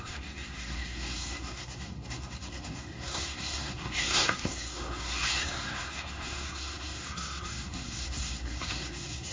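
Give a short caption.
A rag wiping and rubbing wood stain into a block of pressure-treated lumber: a steady scrubbing of cloth over wood, with a couple of stronger strokes.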